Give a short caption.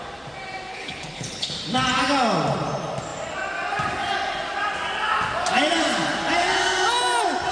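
Basketball game play on a hardwood court: the ball bouncing and sneakers squeaking in short chirps, echoing in a large gym.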